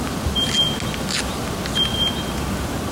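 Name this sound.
beep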